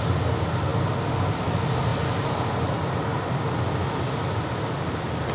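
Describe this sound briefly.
A metro train pulling into an underground station and braking to a stop: the rumble of wheels on rail and the whine of its electric motors.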